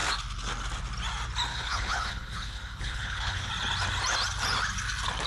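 RC buggy's Velineon VXL-3s brushless motor whining, the pitch rising and falling with bursts of throttle, clearest near the end.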